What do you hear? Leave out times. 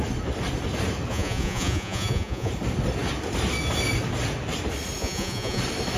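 Freight train of oil tank wagons, behind a twin-unit electric locomotive, rolling past at close range: a steady, loud rumble of wheels on rail.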